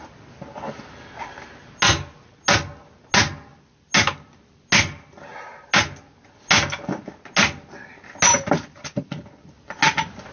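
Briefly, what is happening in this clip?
Hammer striking the back of a hatchet driven into firewood, splitting kindling.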